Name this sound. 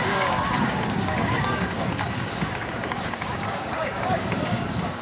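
shouting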